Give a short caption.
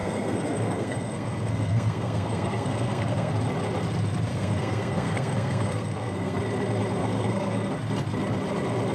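Rail-mounted golf cart running steadily along railway track, a constant low motor hum mixed with the noise of its wheels rolling on the rails and a few faint clicks.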